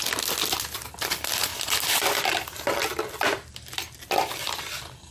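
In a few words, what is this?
plastic bag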